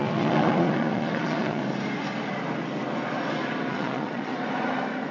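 Firefighting helicopter flying overhead: a steady drone of rotor and engine that slowly fades as it moves away.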